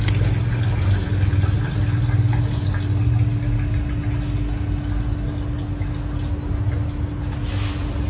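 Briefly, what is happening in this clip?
Water splashing in a stainless steel sink as a pineapple is rubbed and turned under the tap.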